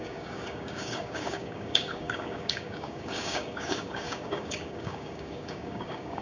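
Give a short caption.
Close-up chewing of a mouthful of rice and pork curry.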